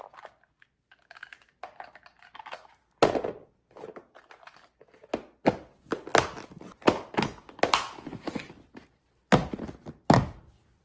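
Sistema plastic lunch boxes being closed and handled: lids pressed and clipped shut and the boxes set down and moved on a wooden cutting board, a string of sharp plastic knocks and clicks with handling noise between. The loudest knock comes about three seconds in, and two more come close together near the end.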